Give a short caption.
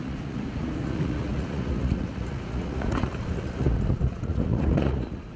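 Hurricane wind gusting over the microphone above the steady rush of storm-surge floodwater.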